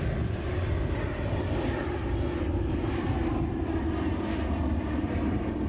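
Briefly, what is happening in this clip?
Boeing 737-800 jet engines (CFM56-7B turbofans) on landing approach, getting much louder as the airliner comes in low and passes close. The pitch drops as it goes by, and the engines keep running loudly as it touches down and rolls along the runway.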